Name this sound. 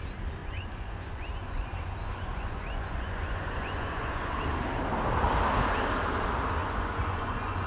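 car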